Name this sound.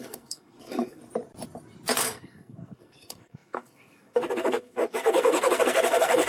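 handsaw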